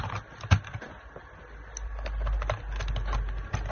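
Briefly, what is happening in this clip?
Hard plastic parts of a toy dinosaur clicking and knocking as they are handled and fitted back into its plastic body, a few sharp clicks scattered through.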